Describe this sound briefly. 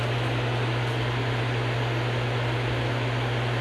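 Steady low hum under an even hiss, with no other event: background room noise.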